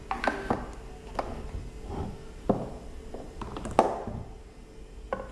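Handling noise: a series of light knocks and clicks as a hand-held electric car polisher and its power cord are picked up and moved about on a tabletop, the loudest knock about four seconds in.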